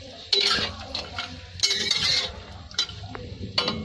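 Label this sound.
spatula stirring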